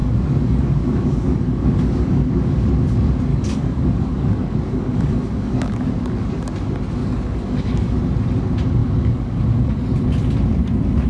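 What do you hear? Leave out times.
Mutiara Selatan passenger train running, heard from inside the carriage: a steady low rumble of the train in motion with a few faint clicks.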